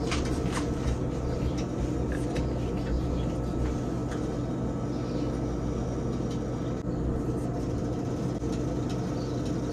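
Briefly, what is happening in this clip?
Soft rustling and scattered light taps of a flour tortilla being folded and rolled by hand on a wooden board, over a steady low hum.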